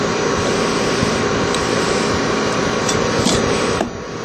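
Wire strippers working the insulation off the conductors of electrical cable: a steady rustle over a low hum, then two sharp clicks near the end.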